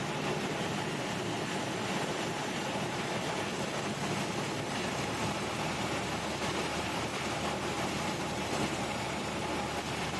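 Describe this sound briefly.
Cessna 172's piston engine and propeller running steadily, heard from inside the cabin with airflow noise, on final approach to land.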